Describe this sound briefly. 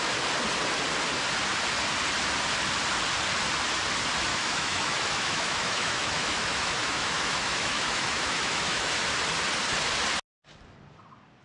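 Water of a jungle waterfall cascade rushing down shallow rocky steps: a steady, loud rush.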